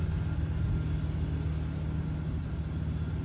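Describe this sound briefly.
A steady low engine rumble that holds at about the same level throughout, with no distinct events.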